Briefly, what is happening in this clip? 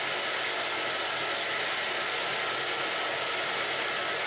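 Geared-head metal lathe running steadily, its headstock gears whirring.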